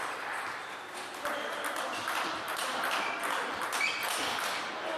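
Table tennis rally: a rapid, irregular run of sharp clicks as the ball is struck by the rubber-covered rackets and bounces on the table.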